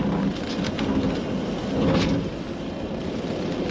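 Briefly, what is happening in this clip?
Kubota SVL75-2 compact track loader running a Skid Pro industrial brush cutter: a steady, loud drone of the engine and spinning cutter, broken by frequent sharp cracks and snaps as brush is shredded.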